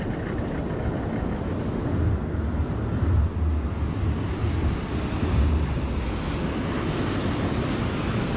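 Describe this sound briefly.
Ocean surf breaking and foaming water washing around a kayak as it pushes out through the waves, with wind rumbling on the microphone. The hiss of breaking waves swells several times.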